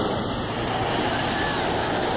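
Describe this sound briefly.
Gentle surf washing on a sandy beach, a steady wash of noise, with wind on the microphone.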